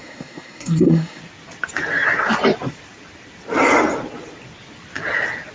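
Mostly quiet, with a few faint, brief rustles and clicks as a spool of thread is handled to change thread colour.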